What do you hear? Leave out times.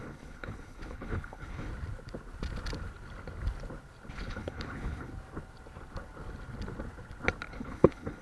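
Water sloshing and slapping against the hull of a paddleboard as it is paddled, with irregular surges and short sharp splashes and knocks from the paddle strokes.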